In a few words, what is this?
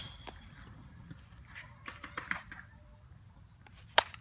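softball bat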